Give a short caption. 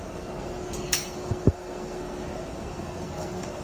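Steady mechanical hum of a motorcycle workshop, with a few sharp metallic clinks of tools on the bike's parts.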